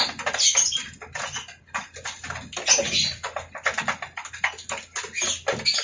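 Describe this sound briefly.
Young racing pigeons pecking grain from a trough feeder: rapid, irregular clicks and taps of beaks on the feed and the trough.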